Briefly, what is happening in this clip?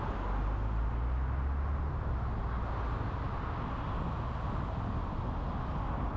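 Car driving through city traffic: steady road and engine noise.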